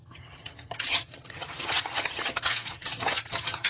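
Plastic wrapper of a 2022 Mosaic football hanger pack being torn open by hand, crinkling and tearing, beginning about a second in and growing denser.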